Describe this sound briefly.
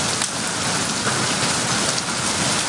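Heavy rain falling steadily in an intense storm downpour.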